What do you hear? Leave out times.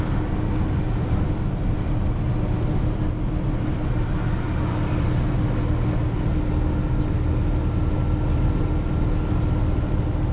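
Four-axle dump truck running on the road, a steady low drone of engine and road noise with a constant hum.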